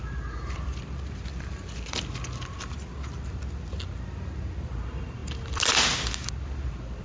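Slime being squeezed and stretched by hand: faint sticky clicks, then a single loud burst of noise about five and a half seconds in that lasts under a second.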